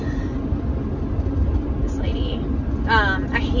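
Steady low road and engine rumble heard inside a moving van's cab. A woman's voice briefly resumes near the end.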